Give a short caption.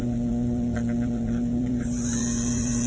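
Jiasheng electric nail drill control box humming steadily while plugged in, one even electrical hum with faint overtones. The owner suspects the unit is defective.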